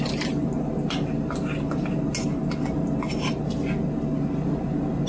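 Metal spoon scraping and tapping lightly against a small ceramic bowl, a scatter of faint clicks, then a loud sharp clink near the end as the small bowl is set down on the table.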